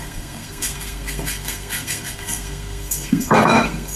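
A bowl of icing sugar being tipped into a Thermomix jug: faint light taps of dishware, then a short, louder clatter near the end.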